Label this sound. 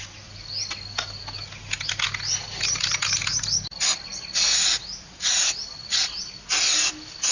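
spray can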